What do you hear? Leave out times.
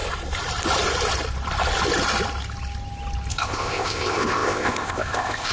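Shallow river water sloshing and splashing in irregular bursts as a cast net is drawn in by hand through the water by a wading fisherman, over a steady low rumble.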